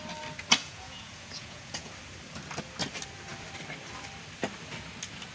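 Steady background noise broken by about six sharp clicks and knocks at irregular intervals, two of them much louder than the rest.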